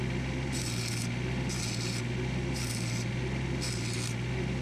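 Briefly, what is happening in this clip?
Electric arc welding on an excavator's track sprocket.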